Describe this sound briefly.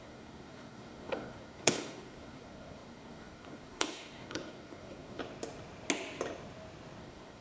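Karlik two-way (staircase) light switches clicking as they are toggled: about a dozen sharp single clicks at uneven intervals. The clicks switch a lamp on and off in a test of the two-way circuit.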